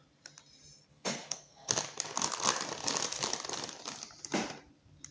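Crinkling and rustling with light clicks as shredded cheddar cheese is handled and sprinkled onto stuffed potatoes on a baking sheet. It comes in spells after about a second of quiet and settles to a few clicks near the end.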